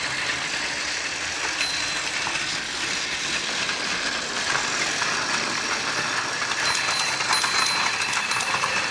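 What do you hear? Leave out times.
Tomica CT2000 City Train, a battery-powered toy train, running steadily along plastic track: the whir of its small electric motor with the rattle of its wheels on the track.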